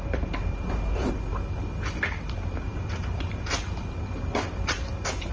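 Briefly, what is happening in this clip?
Close-miked eating sounds: lips smacking and wet chewing of soft spicy braised carp, with scattered sharp mouth clicks.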